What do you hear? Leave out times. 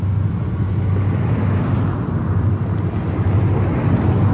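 Canadian Pacific SD60 diesel locomotives approaching under power: a steady low engine rumble that grows slowly louder.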